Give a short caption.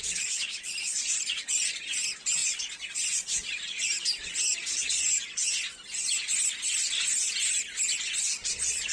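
A group of budgerigars chirping and chattering without pause, many high calls overlapping at once.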